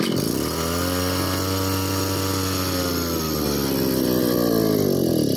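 Brush cutter's small petrol engine catching and revving up, running steadily at speed, then sagging in pitch near the end as the throttle comes back. With the idle stop on the throttle broken off, it has no idle to settle at and falls away toward a stall.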